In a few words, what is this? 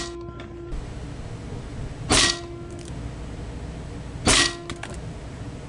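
air rifle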